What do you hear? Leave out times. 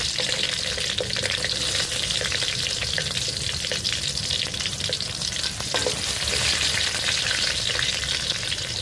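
Tomato wedges, red chillies and shallots frying in hot oil in an aluminium wok.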